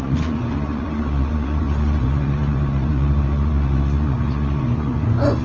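Window air-conditioner running: a steady hum with a low rumble that grows louder in the middle.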